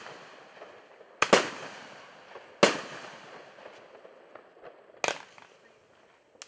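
An 18-shot consumer firework cake (Starget 'Who Is the Singer?') firing. There are four loud bangs, the first right at the start and the rest spaced about one and a half to two and a half seconds apart, each trailing off with echo. Two smaller pops come near the end.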